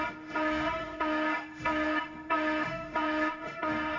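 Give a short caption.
A loud pulsing tone like an alarm.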